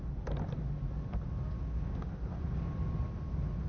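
Steady low background rumble with a few light knocks in the first half and a faint high steady hum.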